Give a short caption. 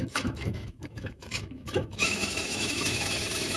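Scattered clicks and knocks of hand-tool work on a furnace's sheet-metal cabinet.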